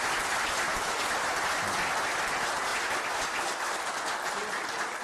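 Audience applauding, a dense clatter of many hands clapping that holds steady and thins slightly near the end.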